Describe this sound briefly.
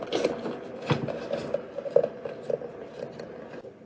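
Foamy whipped-cream mixture poured from a glass measuring cup into an ice cream maker's bowl: faint, irregular soft plops and small clicks as it slides out.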